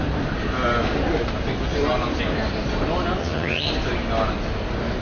Zellerau, Würzburg, Deutschland - Würzburg, Mainwiesen, Hafensommer Fesival, soundcheck
In the audience area of the outdoor Hafensommer festival venue. The sound of the soundcheck of the Jon Hassel group. Technicians talking in the technic booth, some different instrument sounds and then the sound of Jon Hassel playing the trumpet, a coughing, distant audience movements.
soundmap d - social ambiences and topographic field recordings